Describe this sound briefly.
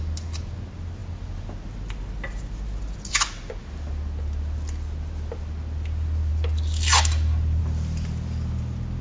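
Small handling noises from wires and connectors being worked by hand in a car's engine bay: scattered light clicks and crinkling.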